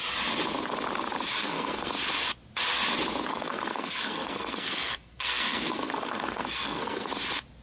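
Pleural friction rub heard through a stethoscope: a grating sound like leather rubbing together, made by inflamed pleura rubbing against each other, the sign of pleurisy or pleural irritation. It comes as three stretches of about two and a half seconds each, with short breaks between.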